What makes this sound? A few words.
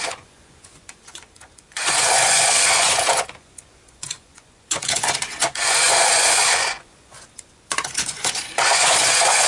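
toy track motor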